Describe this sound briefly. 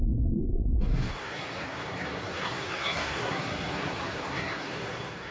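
Ocean surf with seabirds calling over it: many short, high cries.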